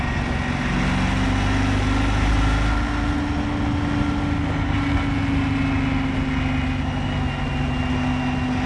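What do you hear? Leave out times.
Honda ST1300 Pan European's V4 engine running steadily at motorway cruising speed over a low wind and road rumble.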